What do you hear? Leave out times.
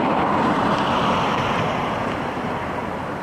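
A vehicle passing by.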